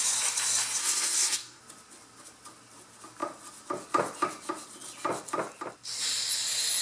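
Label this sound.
aerosol spray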